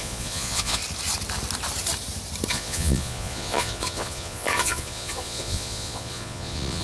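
Polystyrene foam being snapped and crumbled by hand, a scatter of sharp crackles and snaps, the loudest about three and a half and four and a half seconds in, along with footsteps on a dry dirt path.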